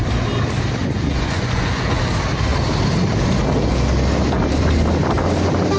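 Wind rushing over the microphone on a moving motorcycle, over a steady low rumble of the Tatra 12×12 truck and surrounding traffic on a wet road. The rumble grows a little louder about three and a half seconds in.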